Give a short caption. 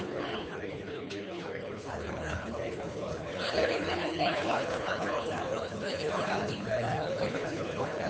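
Background chatter: many voices talking at once in a large indoor room, steady throughout.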